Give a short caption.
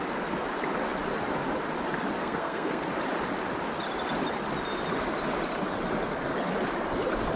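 River water rushing over a shallow rocky riffle, a steady even rush of broken water.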